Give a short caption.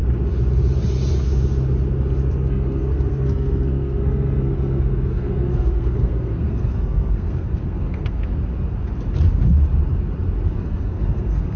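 Car engine and tyre rumble heard from inside the cabin while driving.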